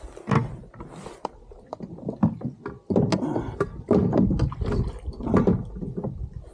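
Irregular knocks and thuds of fishing gear being handled and put away in a small fishing boat, several sharp knocks a second or so apart.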